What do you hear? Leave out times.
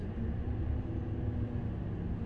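Mitsubishi Fuso Aerostar diesel city bus driving along, heard from a front passenger seat: a steady low engine drone whose note rises and falls as the bus speeds up and slows, over road and tyre noise.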